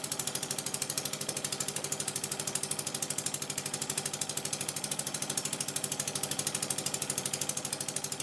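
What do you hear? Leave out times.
Small model overhead-cam engine running at a fast idle, belt-driving a model twin-cylinder Scotch-yoke air compressor. Together they make a steady, rapid mechanical clatter. The compressor is under load, pumping air up to a balloon.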